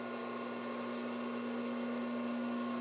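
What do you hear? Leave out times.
Freshly rebuilt 2-horsepower three-phase electric motor running on a variable frequency drive at 60 Hz.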